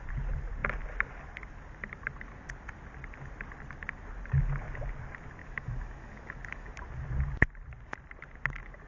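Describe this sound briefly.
Rain pattering close to the microphone as many scattered light taps, with a few spells of low rumbling wind buffeting the microphone.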